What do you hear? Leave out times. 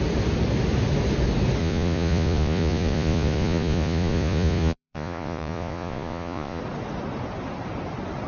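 Rushing floodwater making a steady, loud rush of noise.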